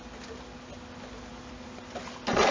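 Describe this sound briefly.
Domestic electric sewing machine stitching a hem in four runs.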